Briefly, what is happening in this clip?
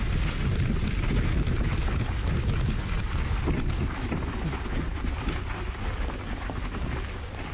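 Riding noise from a mountain bike on a snowy forest trail: wind rushing over the action camera's microphone with a steady low rumble, and the crackle and rattle of the bike going over the ground.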